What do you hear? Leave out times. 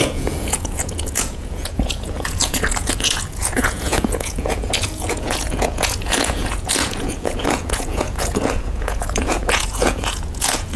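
Close-miked mukbang eating: a man chewing mouthfuls of rice and chicken, with many sharp wet mouth clicks and smacks.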